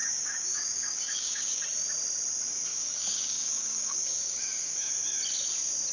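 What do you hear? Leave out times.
Steady high-pitched chorus of insects.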